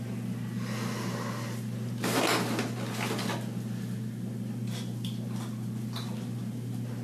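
A steady low electrical hum, with one short, loud knock or bang about two and a half seconds in and a few faint clicks after it.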